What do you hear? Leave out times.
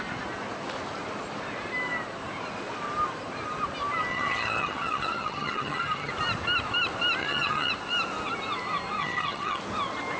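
Gulls calling.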